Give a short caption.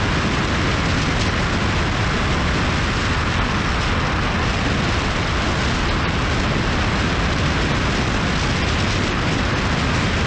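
Motorcycle riding at steady speed: constant wind rush over the camera microphone, with the engine's low drone underneath.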